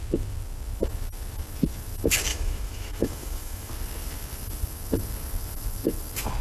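Soft, irregular low thumps, about one a second, over a steady low hum of room tone; a couple of the thumps are sharper clicks.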